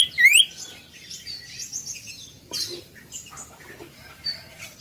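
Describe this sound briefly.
An iora (cipoh) calls in short bursts of four or five quick, sharp, whistled notes that sweep in pitch.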